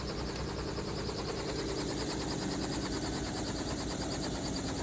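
A Robinson helicopter running on the ground close by: a steady engine drone under the fast, even chop of its two-bladed main rotor.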